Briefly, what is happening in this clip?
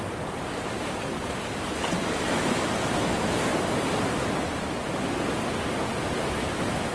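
Sea surf washing in among boulders on a rocky shore.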